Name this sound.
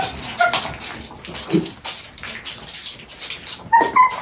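puppy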